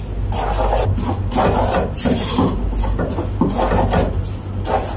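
Wooden spatula scraping and stirring dry flour and milk powder in a pot, a rasping stroke about twice a second. The flour is toasting over a low flame and is kept moving without stopping so it reddens without burning.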